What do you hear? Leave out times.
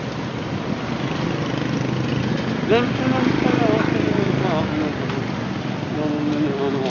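Street traffic noise, steady.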